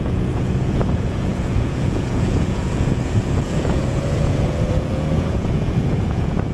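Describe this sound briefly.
Wind rushing over a bike-mounted camera's microphone, over the low running of a Benelli motorcycle's engine on the move; the engine note rises briefly a few times as it pulls.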